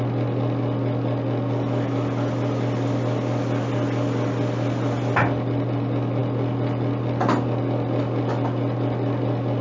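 Bathroom exhaust fan running with a steady low hum, with a couple of faint taps about halfway through.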